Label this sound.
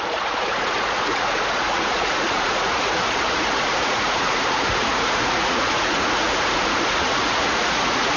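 water feature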